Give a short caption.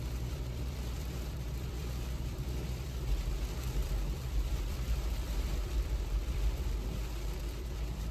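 Inside a car driving in heavy rain: a steady low road and engine rumble under a broad hiss of rain and tyre spray on the car.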